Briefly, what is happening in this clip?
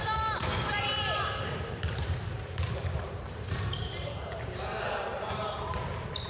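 Sounds of a basketball game on a wooden gym floor: a ball bouncing, shoes squeaking on the court and players' voices calling out, heard in a large gymnasium.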